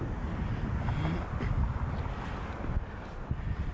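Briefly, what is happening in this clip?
Wind buffeting the microphone over a steady rumble of inline skate wheels rolling on a concrete sidewalk.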